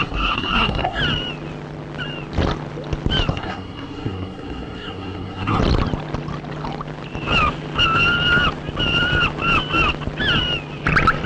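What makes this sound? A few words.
seabird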